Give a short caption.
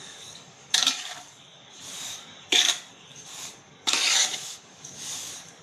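Steel spoon stirring sugar into semolina in a large aluminium pot.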